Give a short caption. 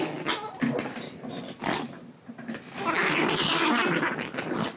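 Two Chihuahuas play-fighting, growling in repeated bouts, with blankets rustling under them.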